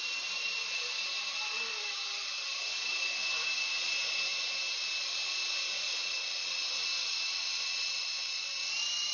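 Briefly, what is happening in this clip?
Blade 120 SR micro RC helicopter in flight: a steady high electric-motor whine with the hiss of the spinning rotor blades, its pitch rising and dipping slightly as the head speed changes.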